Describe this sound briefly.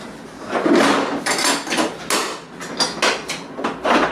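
Hand tools, among them wooden-handled paintbrushes, clattering and knocking against the hard plastic compartments of a Husky Connect toolbox organizer as they are packed in: irregular clusters of sharp knocks with short pauses between.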